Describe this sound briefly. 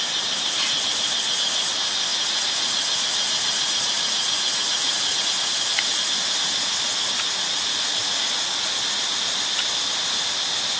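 Chorus of forest insects buzzing steadily, a continuous high-pitched drone with a fast shimmering pulse above it.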